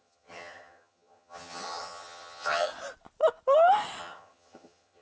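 A woman breathing shakily and letting out a long breathy sigh, then two short high-pitched vocal squeaks about three seconds in, the second rising in pitch: overwhelmed, speechless delight.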